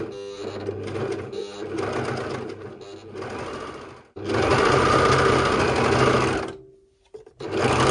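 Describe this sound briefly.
Overlocker (serger) stitching a seam in jersey fabric, running in several bursts with brief pauses between them.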